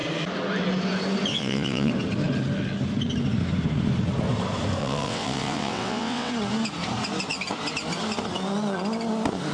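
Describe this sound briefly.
Rallycross cars racing hard, engines revving up and down again and again through the corners and gear changes, with a few sharp pops between the revs.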